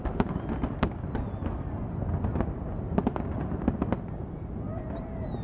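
Fireworks display: a fast run of sharp bangs and crackling pops, with two high whistles that fall in pitch, one about half a second in and one near the end.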